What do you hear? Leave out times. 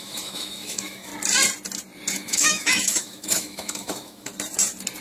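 Caged zebra finches calling, short high calls repeated irregularly and often, mixed with wing flutters and light clicks. A faint steady hum lies underneath.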